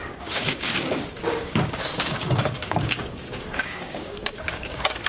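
Knocks, scrapes and clatter of gear being unloaded from a car's roof box: a wooden board being pulled out and carried, its metal fittings knocking, in irregular short strikes with scuffing in between.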